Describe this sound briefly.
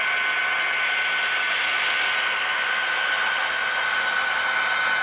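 HO scale model freight train running past: a steady mechanical whirr of wheels on the rails and locomotive motors, with a thin steady whine above it.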